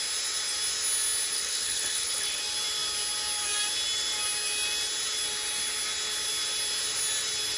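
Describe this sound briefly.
Tulsi wood being worked with a tool to shape mala beads: a steady, unbroken working noise with a faint constant whine under it.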